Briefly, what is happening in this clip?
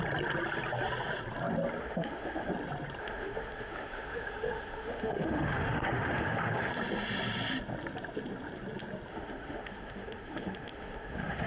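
Scuba diver breathing underwater through a regulator.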